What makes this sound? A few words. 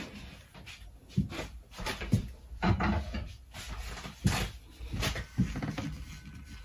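kitchen utensils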